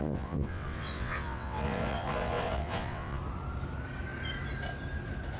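Emergency-vehicle siren wailing, one tone slowly falling, rising and falling again, over a steady low rumble. A few short knocks near the start.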